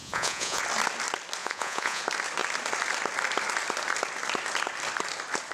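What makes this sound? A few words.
applause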